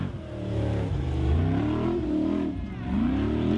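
Formula Offroad buggy's engine revving hard under load on a steep sand climb, its pitch rising and falling in about three surges.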